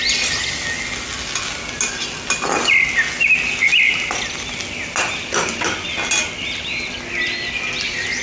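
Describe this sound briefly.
A metal spatula scraping and stirring sliced spiny gourd in a kadai, in repeated short strokes over a light frying sizzle.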